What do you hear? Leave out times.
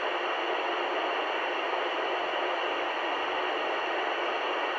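FM receiver hiss from a Yupiteru multi-band receiver tuned to 145.800 MHz, the ISS voice downlink: steady static with the squelch open while no station is transmitting on the frequency.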